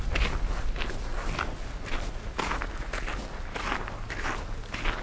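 Footsteps crunching on gravel at a steady walking pace, about two steps a second.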